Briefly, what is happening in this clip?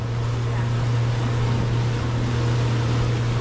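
Boat engine running at a steady low drone.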